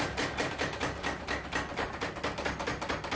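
Mechanical power hammer striking a red-hot steel bar on an anvil in rapid, even blows, about five a second, each with a short metallic ring. The blows are flattening the hot steel into a knife blade.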